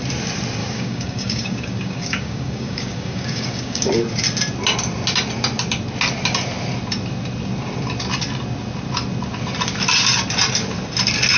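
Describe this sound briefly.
Metal clinks and rattles of pliers and a sink pop-up drain's perforated clevis strap and rod being handled, in irregular clusters of sharp clicks.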